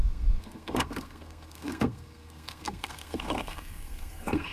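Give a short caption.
Rear tailgate latch and flip-up rear glass of a Jeep Wrangler TJ being opened by hand.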